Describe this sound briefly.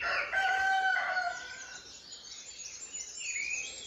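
A chorus of many small songbirds chirping and singing.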